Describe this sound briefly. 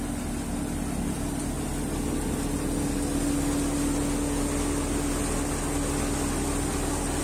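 Multi-crop thresher running steadily while threshing paddy.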